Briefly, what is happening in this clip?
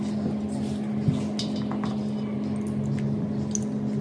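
Fingers handling a thin aluminium-foil toy pop-pop boat and a small plastic part: light crinkles and scattered small clicks over a steady low hum.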